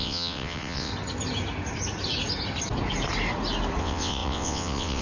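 Small birds chirping in many short high notes, over a low steady rumble of outdoor background noise.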